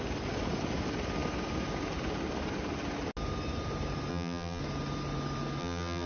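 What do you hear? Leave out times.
Steady drone of an aircraft's engine and rotor heard from inside the cabin.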